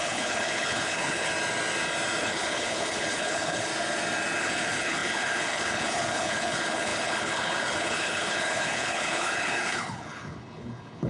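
Handheld hot-air blower switched on over wet acrylic paint. Its fan whine rises to a steady pitch, blows steadily for about ten seconds, then winds down as it is switched off. A sharp click follows near the end.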